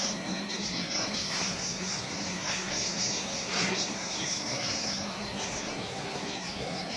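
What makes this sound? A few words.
insects and birds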